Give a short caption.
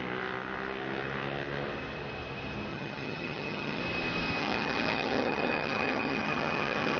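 Boeing 747-400's four turbofan engines at takeoff thrust as the jet takes off and climbs out.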